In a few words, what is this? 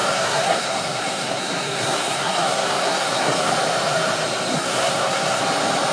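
motor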